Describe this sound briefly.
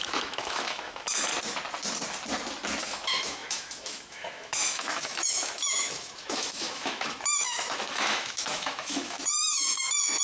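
A squeaky ball being chewed and squeezed by a Great Swiss Mountain Dog: short squeaks now and then.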